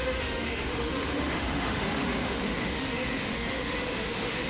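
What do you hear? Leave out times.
Diesel-hauled container freight train approaching, its engine note slowly rising.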